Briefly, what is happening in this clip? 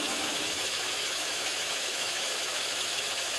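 Metal lathe running steadily with a thin high whine and a constant rattle of its drive.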